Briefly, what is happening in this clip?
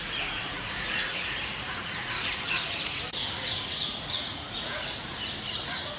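Outdoor ambience of many birds calling and chirping continuously, a steady busy chatter.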